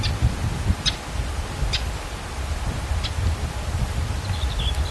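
Small birds giving short, high chirps about once a second, with a brief warbling call near the end, over a low rumble of wind on the microphone.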